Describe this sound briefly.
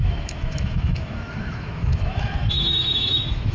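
Uneven low rumbling and thumping on a phone microphone.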